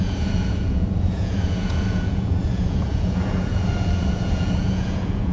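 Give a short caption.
Computer mouse clicking a few times.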